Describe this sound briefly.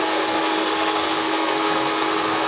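Stationary belt sander running steadily: a constant motor hum under the hiss of the belt as the edges of a maple box are rounded against it.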